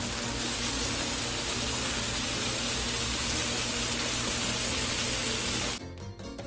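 Ribeye steaks sizzling on a ridged stovetop griddle (comal): a steady, dense hiss of searing meat and fat. It cuts off suddenly about five and a half seconds in.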